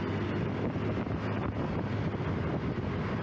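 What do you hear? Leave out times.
Honda automatic scooter's engine running at a steady cruise, with wind rushing over the microphone and road noise.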